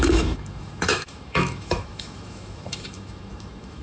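Stainless steel pressure cooker being unlocked and its lid lifted off: three short metal clicks over about a second, starting about a second in, then near silence.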